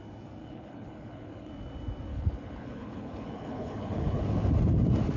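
Frigidaire window air conditioner with heat, running in cool mode: a steady drone of its fan and compressor that grows louder, with a stronger low rumble, about four to five seconds in.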